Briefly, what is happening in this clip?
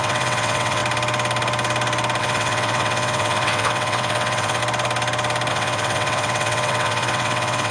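Loud, steady buzzing hum made of several fixed tones, unchanging throughout.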